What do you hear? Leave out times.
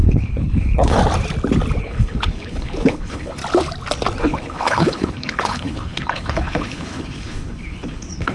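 Water splashing and sloshing around a kayak, with handling noise and scattered sharp clicks and knocks against the hull.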